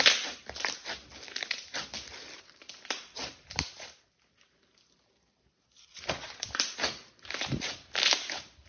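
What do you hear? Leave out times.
Thick red slime being stretched and pulled apart by hand, giving dense crackling and sticky popping. The crackles come in two stretches.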